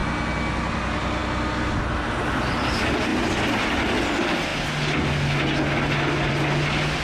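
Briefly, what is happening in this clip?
Heavy dump truck's diesel engine running while crushed gravel, 4-inch stone and smaller, slides and rattles out of the raised body over the tailgate.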